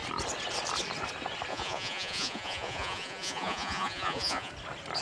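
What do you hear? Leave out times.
Wild hogs grunting and squealing, with short calls scattered among many small clicks and rustles.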